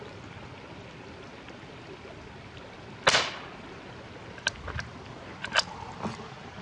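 A single .22 Short round fired from a Henry Mini Bolt single-shot bolt-action rifle: one sharp crack about three seconds in. A few metallic clicks follow as the bolt is worked to extract the spent case.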